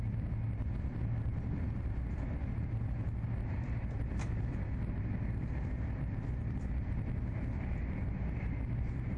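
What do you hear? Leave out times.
Cabin noise of an AVE high-speed train running at speed: a steady, loud low rumble with no letup, with a few faint ticks.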